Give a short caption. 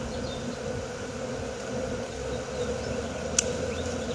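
Honeybee swarm buzzing at the hive, a steady hum.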